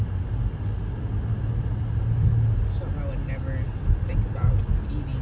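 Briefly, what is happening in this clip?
Road noise inside a moving car's cabin.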